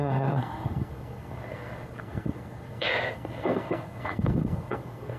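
A brief hummed voice sound at the start, then a breathy rush about two and a half seconds in and a handful of light clicks and taps as a tarot deck is handled, cut and cards pulled apart.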